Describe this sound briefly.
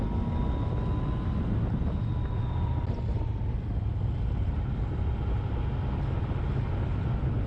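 Yamaha XSR900's inline three-cylinder engine running under way, its pitch climbing and dropping repeatedly as the bike accelerates and eases off, over a steady low rumble of wind and road.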